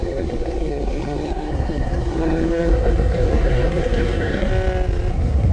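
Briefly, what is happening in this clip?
Motorcycle engine heard onboard, its pitch rising and falling as the rider accelerates and rolls off through a run of bends.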